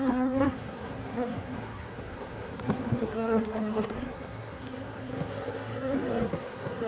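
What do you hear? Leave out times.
A swarm of honey bees buzzing in a dense steady drone, with single bees passing by in rising and falling hums. The swarm is agitated, just cut down from its branch.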